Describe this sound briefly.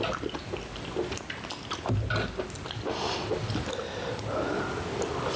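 Close-up mukbang eating sounds: wet chewing and smacking of saucy braised chicken, with many small clicks and taps throughout.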